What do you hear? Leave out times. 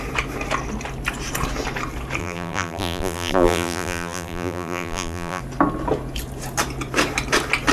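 Close-up chewing of spicy rice-cake tteokbokki.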